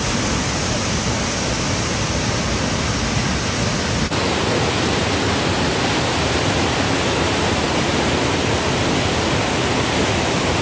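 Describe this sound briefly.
Johnston Canyon Upper Falls: the steady rush of a tall waterfall pouring down the canyon wall.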